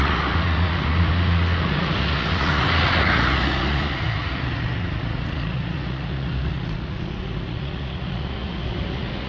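Street traffic: cars driving past, with a steady low engine rumble and tyre noise that swells as a car passes close about three seconds in.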